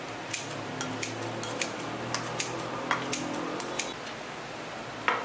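Kitchen scissors snipping kimchi in a ceramic bowl: about fifteen quick, sharp snips and clicks over three and a half seconds. Near the end come a couple of louder knocks as a wooden cutting board is set down on the counter.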